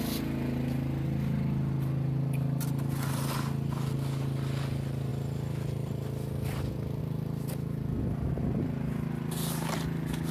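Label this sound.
engine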